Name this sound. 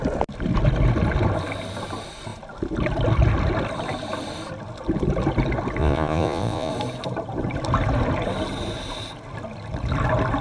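boat wake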